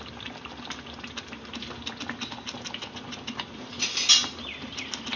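Metal spatula stirring and scraping thick gravy in a non-stick frying pan, with many small clicks and taps. About three and a half seconds in comes a brief, louder burst of noise.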